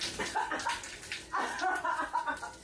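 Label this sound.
garage door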